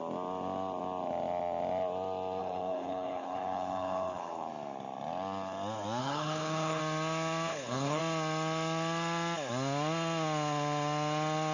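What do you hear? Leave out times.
Two-stroke chainsaw with a 22-inch bar felling a mahogany tree.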